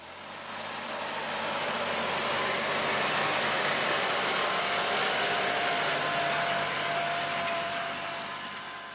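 Fendt 412 Vario tractor's diesel engine running under load while pulling a reversible plough through the soil, with a steady whine over the engine. It fades in over the first couple of seconds and fades out near the end.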